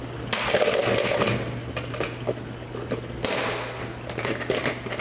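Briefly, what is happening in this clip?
Dry uncooked long-grain rice rattling in a glass measuring cup as a level cup is scooped and the excess spills back into a plastic rice bin, in a string of short pours.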